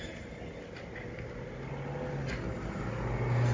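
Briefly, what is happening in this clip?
A car driving past on the street.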